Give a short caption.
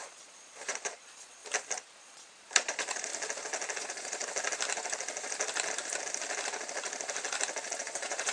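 Homemade magnet-and-coil motor on a bicycle-spoke axle, its wire brush clicking against the paint-segmented spoke that serves as a commutator.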